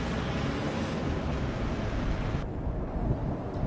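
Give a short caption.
Trolleybus approaching and passing on a wet road.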